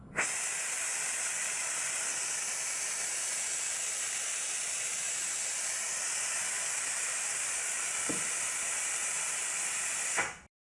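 Compressed-air vacuum ejector of a sponge vacuum gripper hissing steadily while it draws vacuum to pick up and hold two thin corrugated plates. The hiss comes on with a click about half a second in and cuts off sharply about ten seconds later.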